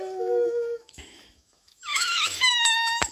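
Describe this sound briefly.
A young child's wordless vocal sounds.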